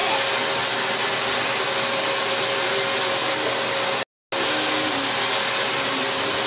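Vacuum cleaner running steadily: a loud rushing hiss with a constant whine, cut off for a split second about halfway through.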